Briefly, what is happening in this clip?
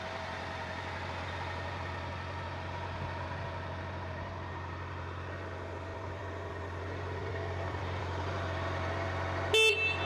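A 2003 Honda CB750 Nighthawk's air-cooled inline-four idles steadily just after being started, through its factory 4-into-2 exhaust, with the revs rising briefly a couple of times.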